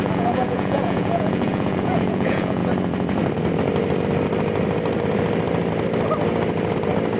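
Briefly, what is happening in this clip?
Engine and propeller of a radio-controlled aerobatic model plane buzzing as it flies overhead, its pitch rising and falling with throttle and passes.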